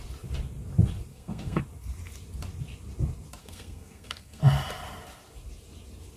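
Hands handling a plastic model kit and masking tape on a cutting mat: scattered soft taps, clicks and rustles, with one short, louder rasp about four seconds in.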